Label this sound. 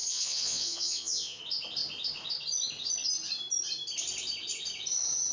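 songbird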